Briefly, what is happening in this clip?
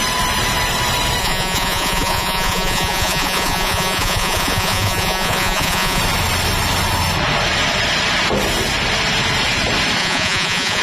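Sawmill band saw running steadily and cutting a keruing log, a continuous hissing saw noise with a faint steady whine under it.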